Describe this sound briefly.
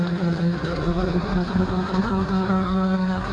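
DJI F330 Flame Wheel quadcopter's brushless motors and propellers whining, heard from on board, with several tones that drift up and down in pitch as the throttle changes.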